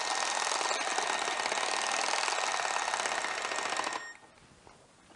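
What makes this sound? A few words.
electric ratchet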